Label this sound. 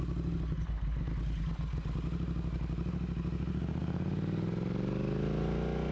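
motorcycle engine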